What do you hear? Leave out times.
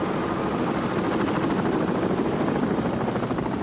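Helicopter flying over.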